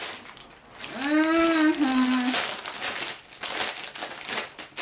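Clear plastic packaging bag crinkling and rustling as it is handled and opened, in quick irregular crackles. A short hummed voice sound is heard about a second in.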